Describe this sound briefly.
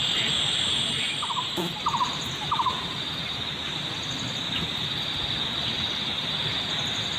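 Outdoor insect chorus.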